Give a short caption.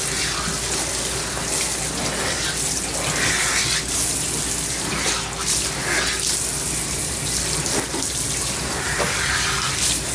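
Water spraying steadily from a hand-held bath sprayer onto a dog's wet coat and splashing into the grooming tub.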